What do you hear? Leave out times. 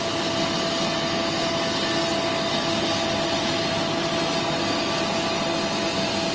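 Swing bridge's drive machinery running as the bridge swings open.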